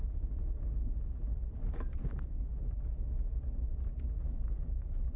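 Steady low rumble of an off-road vehicle's engine and tyres on a gravel track, heard from inside the cab, with a couple of brief knocks or rattles about one and a half seconds in.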